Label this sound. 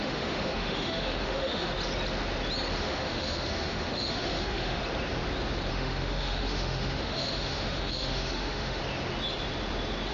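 birds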